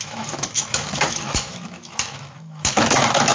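Plastic-and-metal Beyblade Burst spinning tops whirring and scraping across a plastic Beystadium floor, with a sharp hit at the start and a few clicks as they knock together. From about three seconds in they clash repeatedly in a dense, loud clatter.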